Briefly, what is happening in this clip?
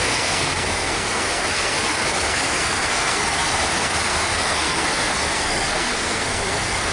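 Fountain water falling down a wall into its stone basin, a steady splashing rush.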